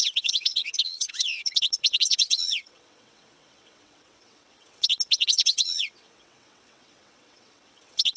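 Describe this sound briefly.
European goldfinch singing: bursts of rapid, high twittering notes.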